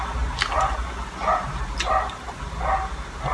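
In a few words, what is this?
dog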